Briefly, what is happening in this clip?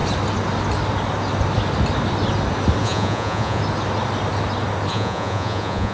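Outdoor ambience: a steady rush of background noise with small birds chirping now and then.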